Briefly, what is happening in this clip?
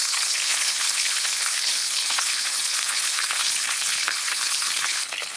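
Flour-coated fish pieces frying in hot oil in a frying pan.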